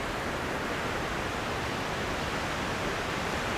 Parque Nacional Alberto de Agostini, Magallanes y la Antártica Chilena, Chile - storm log - rockwell kent trail basecamp
Rockwell Kent Trail basecamp, morning wind in forrest, wind SW 38 km/h, ZOOM F1, XYH-6 cap
Almost 100 years ago the artist and explorer Rockwell Kent crossed the Baldivia Chain between Seno Almirantazgo and the Beagle Channel via the Lapataia Valley. His documentation* of the landscape and climate is one of the first descriptions of this passage and serves as an important historic reference.
The intention of this research trip under the scientific direction of Alfredo Prieto was to highlight the significance of indigenous traces present in Tierra del Fuego, inter-ethnic traces which are bio-cultural routes of the past (stemming from the exchange of goods and genes). In particular, we explored potential indigenous cultural marks that Rockwell Kent described, traces that would connect the ancestors of the Yagán community with the Kawesqar and Selk’nam in the Almirantazgo Seno area.
*Rockwell Kent, Voyaging, Southward from the Strait of Magellan, G.P.